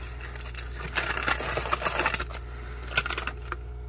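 Plastic-and-foil MRE flameless ration heater pouch crinkling and rustling as it is handled, in irregular bursts for a second or so, then a few light clicks.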